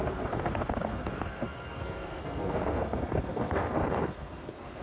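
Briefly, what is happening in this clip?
Wind buffeting the microphone on a crude oil tanker's deck over a steady low hum of the ship's machinery.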